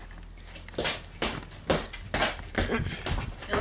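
Irregular knocks and clicks, about seven of them, starting about a second in: handling noise from the camera being moved about.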